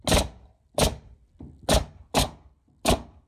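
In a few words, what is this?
nail gun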